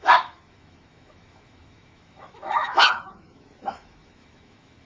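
Dog barking a few short times: one sharp bark near the start, two more close together about three seconds in, and a quieter one just after.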